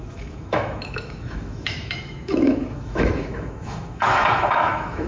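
Light taps and clinks of a spoon against a glass spice jar as crushed chilli is spooned out, a couple of them ringing briefly. A little past four seconds in comes a louder sharp knock with a short scrape as the jar is set down on the counter.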